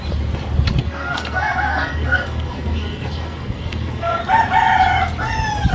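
A rooster crowing twice, the second crow longer and falling in pitch at its end.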